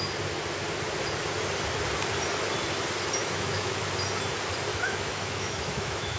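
Outdoor ambience: a steady rustling hiss with a few faint, short high chirps scattered through it.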